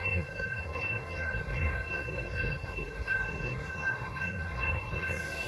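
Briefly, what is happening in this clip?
Railroad grade-crossing warning bell ringing on and on with an even, repeating tone, over a steady low rumble.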